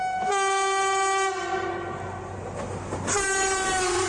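Diesel commuter train's two-tone horn blowing twice as the train passes close, loud. The first blast swells about half a second in and then holds more quietly, sinking slightly in pitch. The second, startling blast comes about three seconds in and drops in pitch as the train goes by, over the low rumble of the passing train.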